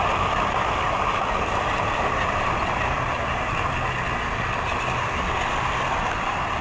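Battery-powered Trackmaster toy trains running on plastic track: a steady whir of their small motors and wheels, with a couple of light clicks about half a second in.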